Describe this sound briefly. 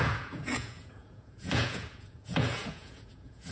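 Knife chopping on a wooden cutting board.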